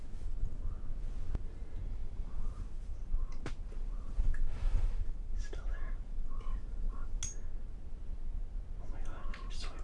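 Hushed, indistinct whispered talk over a steady low rumble, with a few sharp clicks, one of them high and thin near the end.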